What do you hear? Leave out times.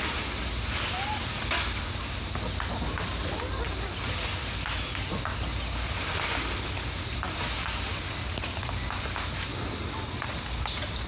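Steady high-pitched drone of an insect chorus, unbroken throughout.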